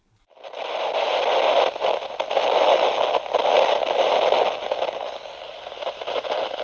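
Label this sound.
static noise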